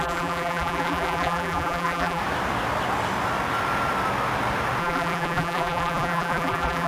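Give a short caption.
Steady hum of distant city road traffic.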